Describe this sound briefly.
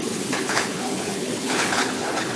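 Food sizzling in a hot metal pan on a gas range, with a metal ladle stirring and scraping in the pan and clattering against it several times.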